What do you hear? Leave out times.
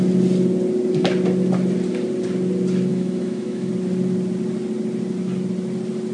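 Carillon bells dying away after the last chord of the piece. Several bell tones hang on and fade slowly.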